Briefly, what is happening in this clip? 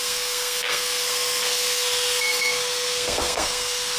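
Handheld hot-air heat gun blowing, a steady rush of air with a steady hum.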